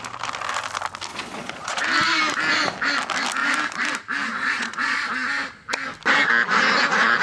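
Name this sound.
duck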